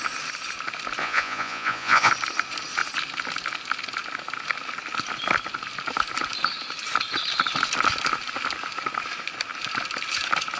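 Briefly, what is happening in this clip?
Mountain bike ridden quickly along a dirt forest trail: continuous tyre and drivetrain noise with frequent rattles and knocks from the bike over bumps.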